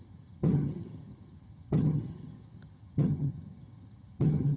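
Loud banging: four heavy thuds evenly spaced about a second and a quarter apart, each dying away briefly.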